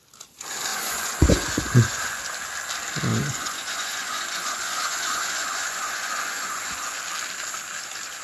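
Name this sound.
toy train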